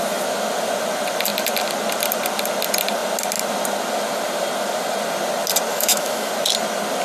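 Steady hiss of room noise, with two short runs of small, sharp clicks, the first about one and a half seconds in and the second about five and a half seconds in.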